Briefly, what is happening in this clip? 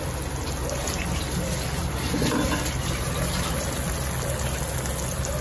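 Omelette frying in oil in a pan over a low flame: a steady, soft sizzle.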